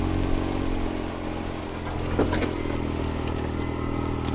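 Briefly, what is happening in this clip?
Side-by-side utility vehicle's engine running steadily while it drives, with a few short knocks and rattles along the way.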